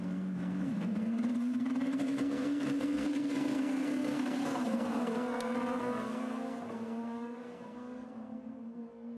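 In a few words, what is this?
race car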